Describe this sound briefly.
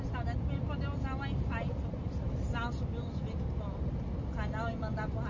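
Steady drone of a Scania 113 truck's diesel engine and road noise heard inside the cab while cruising on the highway, with a woman talking over it.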